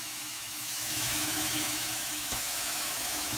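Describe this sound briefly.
Water thrown onto the hot stones of an electric sauna heater, hissing and sizzling loudly as it flashes to steam.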